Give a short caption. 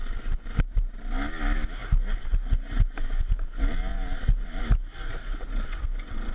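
KTM 150 SX two-stroke dirt bike engine revving up and down as the bike is ridden fast along a rough trail, heard from an on-board camera with wind and bumps battering the microphone.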